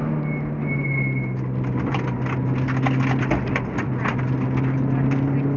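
Subaru WRX STi rally car engine heard from inside the cabin on a gravel stage, running steadily, with a stretch of sharp clattering from gravel striking the car in the middle. Near the end the engine pitch rises as the car accelerates.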